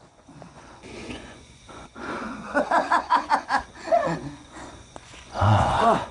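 A man's wordless vocal sounds: a quick run of short voiced grunts, then a loud drawn-out cry falling in pitch near the end.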